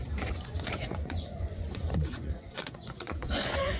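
Handling noise of a small plastic Yakult bottle and a plastic vinegar sachet being squeezed into it: a run of sharp clicks and crinkles over a steady low rumble. Near the end, a short breathy exclamation.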